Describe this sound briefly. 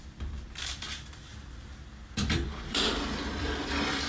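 Hand scrapers scraping and peeling paint and tape off painted surfaces.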